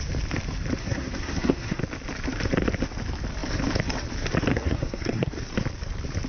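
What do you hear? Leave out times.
Mountain bike ridden fast along a leaf-strewn dirt trail: tyres rumbling over the ground and frequent rattles and knocks from the bike, under a steady low rumble of wind on the microphone.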